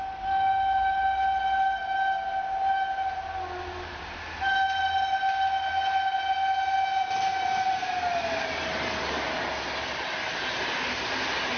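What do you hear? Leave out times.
A WAP-7 electric locomotive hauling the Rajdhani Express sounds its horn in two long blasts as it approaches.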